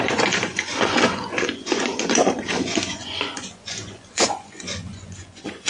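Small plastic parts of a toy RC rock crawler's front axle being handled and pressed into place by hand: light rustling and small clicks, with one sharp click about four and a half seconds in.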